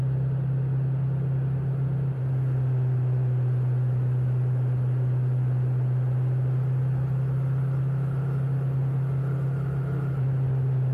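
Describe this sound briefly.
Motorcycle on the move.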